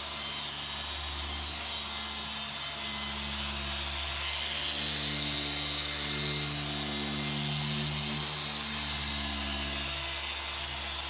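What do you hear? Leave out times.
Rupes Bigfoot random-orbital polisher with a green foam pad running steadily against car paint, a constant motor hum and whir whose tone wavers a little. It is machine-polishing scratched, weathered black paint as one stage of a multi-step paint correction.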